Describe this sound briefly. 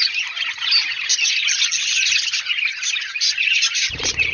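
A group of budgerigars chirping, chattering and squawking without pause, many calls overlapping. A few brief low rumbles come in under the calls.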